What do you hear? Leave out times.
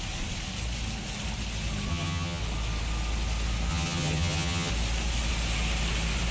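A vehicle's engine running at a steady low hum while floodwater rushes and splashes along the vehicle's side as it drives through the flooded road.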